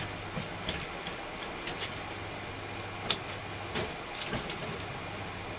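Light clicks and taps of a wire cage as cats bat and claw at the bars, about a handful scattered through, the sharpest about three seconds in, over a steady background hiss and low hum.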